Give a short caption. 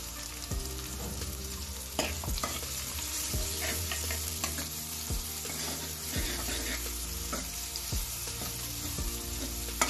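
Chopped onions sizzling as they fry in hot oil in a steel kadhai, with a steel ladle scraping and clinking against the pan as they are stirred.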